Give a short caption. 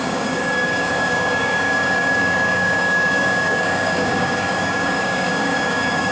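Haas TL-1 CNC toolroom lathe running a programme, its spindle turning at about 1,400 rpm.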